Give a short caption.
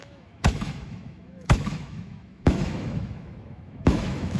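7-inch aerial firework shells going off in sequence from a mortar rack.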